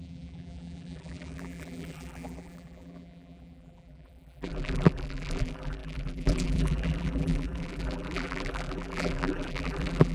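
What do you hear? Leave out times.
Mountain bike riding a dirt trail: steady tyre rolling noise with a constant hum and many small knocks and rattles.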